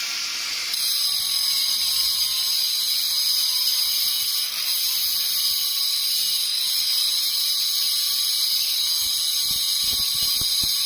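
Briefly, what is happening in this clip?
Flour mill machine running with a loud, steady, high-pitched squeal.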